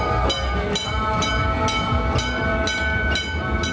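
A bell struck steadily about twice a second as an electric streetcar rolls slowly past, with a steady whine and low rumble from the moving car underneath.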